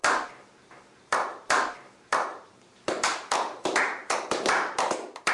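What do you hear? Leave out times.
Slow clap.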